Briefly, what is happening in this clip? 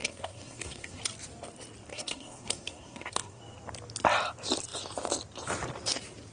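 Close-miked chewing and biting of boiled quail eggs and curried whole chicken, a steady run of irregular wet clicks and crunches, with fingers squeezing and tearing the chicken in its gravy.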